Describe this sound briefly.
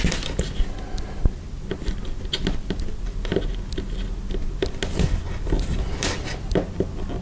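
Handling noise of multimeter test leads and their cables: brief rustling and scraping with scattered light clicks and taps as the probes are moved and set on circuit board contacts.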